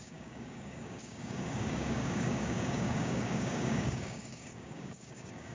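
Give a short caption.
Electric micromotor handpiece running with a polishing disc mounted, a steady whirring noise.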